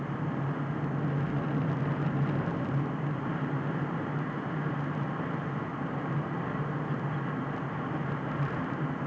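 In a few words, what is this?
car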